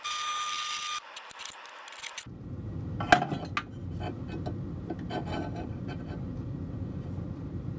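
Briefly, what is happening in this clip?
Drill press bit cutting into an aluminum handle for a set-screw hole.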